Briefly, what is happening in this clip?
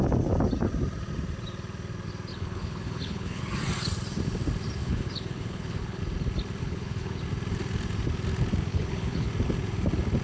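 Motorcycle engine running steadily while riding along, heard as a continuous low rumble.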